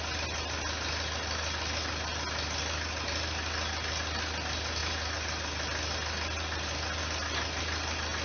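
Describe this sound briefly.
Vintage crawler tractor engine being started.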